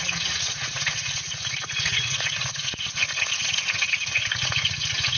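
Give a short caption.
Pumpkin-leaf-wrapped egg fritters sizzling in hot oil in a kadai, a steady crackly frying hiss, with the scrape and clink of a metal spatula as they are turned.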